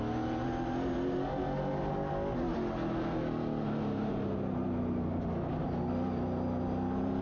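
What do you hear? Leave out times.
Pro Late Model race car's V8 engine at racing speed on a short oval track.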